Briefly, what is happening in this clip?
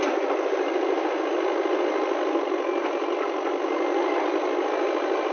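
Diesel engines running steadily as a JCB 3DX backhoe loader digs and swings mud into a tractor trolley.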